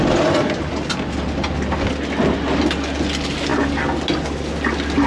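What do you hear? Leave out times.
Eggs frying in a pan with a light hiss, a spatula scraping and tapping the pan, and scattered clicks and clinks of kitchen work, over a steady low hum.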